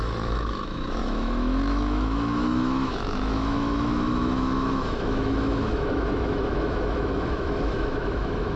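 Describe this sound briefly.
Four-stroke single-cylinder dirt bike engine running under way on the trail.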